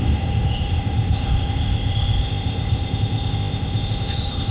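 ATR turboprop aircraft engine running, heard in the cockpit. It makes a steady low rumble with a steady mid-pitched tone. A faint high whine rises slowly in pitch.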